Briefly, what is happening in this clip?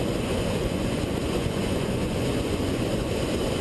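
Cessna 172's piston engine and propeller running, heard from a wing-mounted camera as a loud, steady, dense rumble mixed with wind rush on the microphone.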